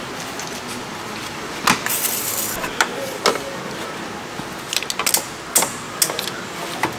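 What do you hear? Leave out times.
Scattered sharp clicks and knocks of hand tools and parts being handled in a car's engine bay.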